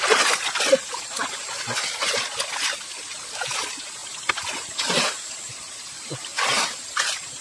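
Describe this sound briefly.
Water sounds.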